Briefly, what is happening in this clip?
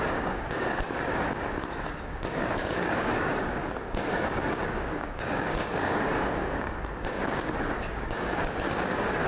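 Strings of firecrackers going off in a continuous dense crackle, with louder bangs scattered through.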